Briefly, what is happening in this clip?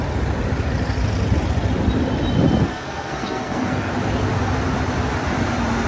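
City street traffic noise, cars passing on the road.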